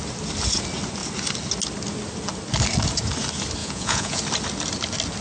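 Small clicks and rustles of a plastic fuel-pump strainer being handled and pushed onto the pump's inlet by hand. There is a sharp click about one and a half seconds in and a louder bump about two and a half seconds in.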